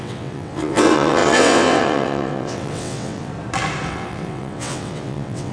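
Large thin acrylic (Plexiglas) discs on a rod being handled: a sudden rattle about a second in that fades over a second or so, then lighter knocks twice.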